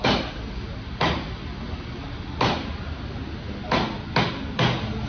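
A large knife chopping through raw fish flesh onto a wooden chopping block: six sharp chops at uneven spacing, the last three coming quicker.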